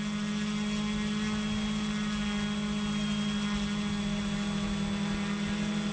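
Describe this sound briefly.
Small multirotor drone's electric motors and propellers running in a steady hover, heard from the camera mounted on the craft. The pitch wobbles slightly as it holds position.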